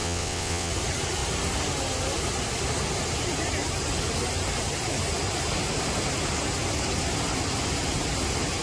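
Loud, steady rush of a large waterfall: a dense, even noise of heavy falling water.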